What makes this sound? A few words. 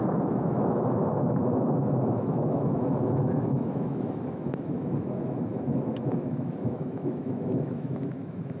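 thunder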